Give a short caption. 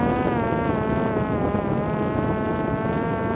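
Parrot Disco fixed-wing drone's electric motor and propeller whining.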